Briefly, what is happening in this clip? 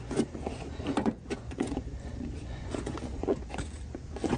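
Plastic trim clips popping and plastic panel knocking as a Toyota Prado 150 Series door-sill scuff plate is prised up and pulled off by hand: scattered sharp clicks and knocks over a low steady hum.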